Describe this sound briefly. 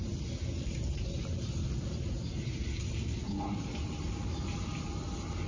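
Water running from a garden hose and splashing onto a dog and a concrete step during a bath: a steady rush of water.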